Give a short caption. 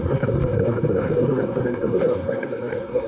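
A scuba diver breathing underwater through a regulator: a short hiss on each inhale.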